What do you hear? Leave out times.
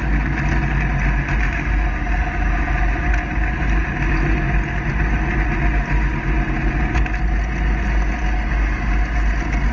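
Kubota zero-turn mower with a 54-inch deck running steadily while mowing, its engine and spinning blades making a constant loud drone over a heavy low rumble.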